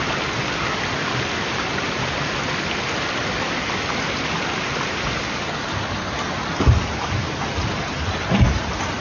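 Steady rushing of running water, where people are panning for gold. Two dull thumps come near the end.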